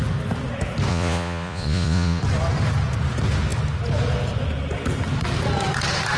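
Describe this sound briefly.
Indoor volleyball rally in a large, echoing gym: sharp thuds of the ball being struck and hitting the hardwood floor, mixed with players' voices calling out.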